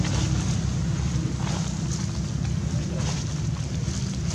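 A steady low rumble with short rustles of dry leaf litter now and then, as a macaque moves through it.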